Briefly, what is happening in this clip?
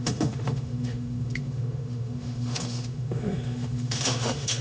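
Kitchen utensils being handled: tongs and kitchenware clicking and clattering lightly a few times, over a steady low hum.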